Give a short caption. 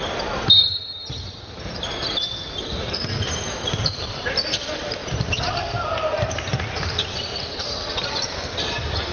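Live game sound of a basketball being dribbled on a hardwood court, with indistinct shouts from players and onlookers echoing around a large hall.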